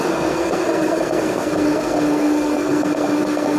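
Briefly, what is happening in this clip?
High-speed countertop blender running steadily, puréeing a thick yogurt-and-herb dressing while a tamper is worked through the lid.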